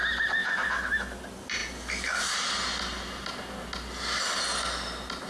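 A man's high-pitched laugh, a wavering squeal lasting about a second and a half. Then quieter movie-trailer sound with scattered clicks and a couple of whooshes.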